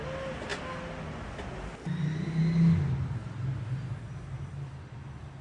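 Road traffic: a motor vehicle's engine hum rising as it passes, loudest about two and a half seconds in, over a steady low traffic rumble.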